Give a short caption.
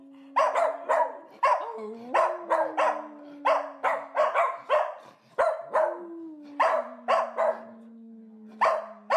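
Miniature schnauzers barking and howling.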